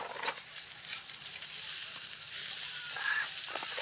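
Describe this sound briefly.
Meat sizzling on a charcoal grill grate over hot coals: a steady high hiss that grows a little louder, with a few short clicks.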